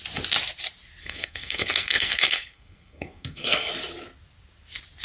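Wrapper of an Allen & Ginter trading-card pack being torn open, crinkling and tearing in bursts. It goes quiet briefly about two and a half seconds in and starts again near the end.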